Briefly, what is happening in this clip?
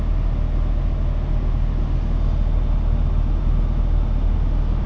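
Audi A6 Allroad 3.0 TDI V6 diesel running: a steady low rumble with no change in pitch or loudness, with a few faint ticks.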